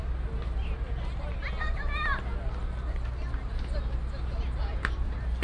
大園海濱休憩區, Dayuan Dist., Taoyuan City - Sightseeing fishing port
Sightseeing fishing port, Visitors, Child, Aircraft sound